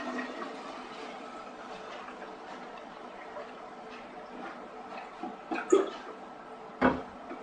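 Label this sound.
pouring water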